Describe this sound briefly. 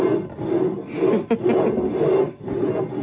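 Two upturned ceramic bowls being shuffled, slid back and forth over a tabletop.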